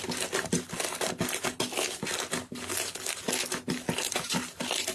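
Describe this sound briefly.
Hands squeezing, pulling and stretching a large mass of fluffy slime.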